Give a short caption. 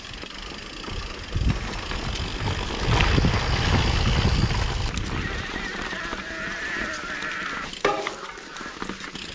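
Mountain bike ridden over a rough, sandy dirt trail, heard from a camera on the bike: tyres rolling and the bike rattling over bumps, with heavy gusts of wind on the microphone.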